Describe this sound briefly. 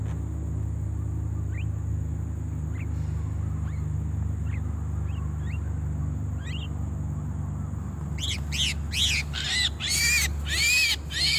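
A few faint short bird chirps.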